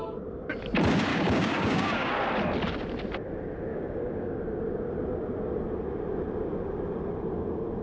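Gunfire: a rapid string of handgun shots that starts suddenly about a second in and stops after about two and a half seconds, followed by a lower steady hiss.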